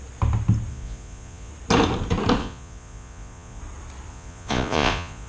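Handling noise at a fly-tying bench: three short bursts of knocks and clunks as a large reel of gold tinsel is worked with, the loudest near the end.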